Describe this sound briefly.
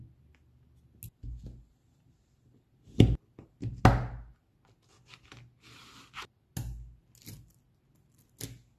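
Small magnetic balls clicking and snapping together as they are set into place by hand, in scattered sharp ticks with a few louder clacks.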